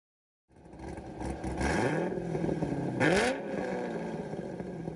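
Car engine revved twice, rising in pitch each time, the second rev louder and sharper, then falling back and running steadily as it fades.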